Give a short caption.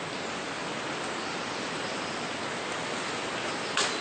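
Wind blowing through forest trees, a steady rush of leaves that slowly swells and eases.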